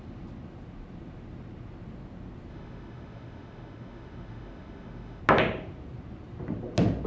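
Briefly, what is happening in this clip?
Pool shot.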